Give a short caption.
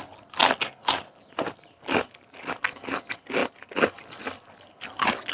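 Close-miked eating sounds: crunching bites and chewing of fried katla fish with rice eaten by hand.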